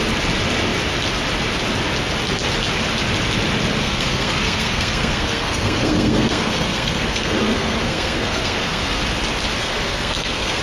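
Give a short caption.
Thunderstorm: steady rain falling on pavement.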